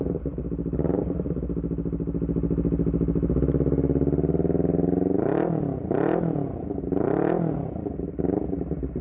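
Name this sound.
motorcycle exhaust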